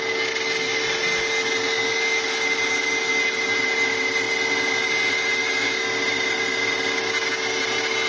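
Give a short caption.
Router spindle on an X-Carve CNC machine running at speed and cutting wood, a steady loud whine over a rushing noise.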